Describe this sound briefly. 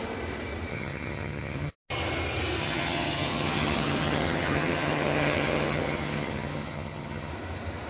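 Turbofan engines of an Airbus A320neo-family airliner passing low overhead on landing approach.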